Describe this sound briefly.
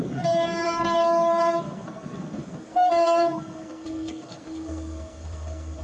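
WAP-7 electric locomotive hauling a passenger train on approach: wheels rumbling and clacking over the rails.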